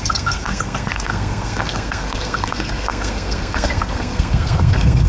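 Water trickling and dripping from a homemade 3D-printed garden water feature into its basin: a steady trickle with irregular small drips and splashes. A low rumble comes in near the end.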